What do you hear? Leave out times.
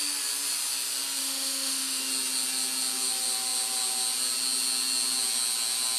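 Electric angle grinder with a sanding disc taking primer off sheet-metal car body panel, a steady high whine.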